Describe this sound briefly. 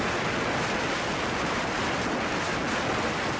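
Steady wind rush buffeting the microphone of a camera on a moving motorcycle at road speed, an even hiss with no distinct engine note or events.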